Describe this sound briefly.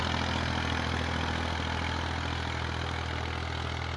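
Massey Ferguson 240 tractor's three-cylinder Perkins diesel engine running steadily while pulling an 18-disc harrow through the soil. It grows steadily fainter as the tractor moves away.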